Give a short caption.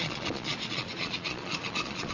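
Rapid, irregular scraping and rubbing on an outboard cylinder head's gasket face as it is cleaned.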